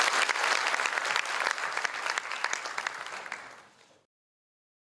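Audience applauding, fading away and stopping about four seconds in.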